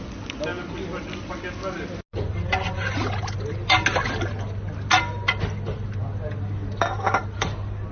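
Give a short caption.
Butter sizzling and bubbling in a metal pan while a spoon stirs it, a steady hiss that changes in strength from one cut to the next.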